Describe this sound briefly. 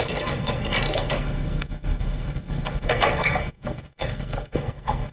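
Wing nut being turned by hand on a threaded steel bolt, the height adjuster of a table saw outfeed table.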